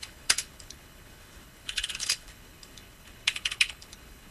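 Computer keyboard typing in short runs: a single keystroke about half a second in, a quick run of several keys around two seconds, and another short run near three and a half seconds.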